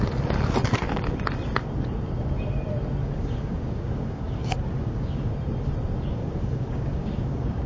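Outdoor ambience: a steady low rumble with faint short bird chirps now and then. A few sharp clicks in the first two seconds and a single sharper click a little before five seconds.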